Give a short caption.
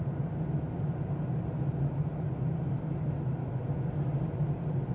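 Steady cabin noise of a passenger airplane in flight: a constant low engine hum with an even rush of air over it, heard from inside the cabin at a window seat.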